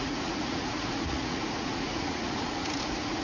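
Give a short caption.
Steady low room hum, with a few faint light clicks as small plastic beads are threaded onto elastic bracelet cord.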